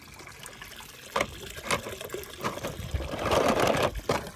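Water splashing and trickling in a small pool of floating plastic balls, loudest about three seconds in, with a few sharp plastic clicks and knocks.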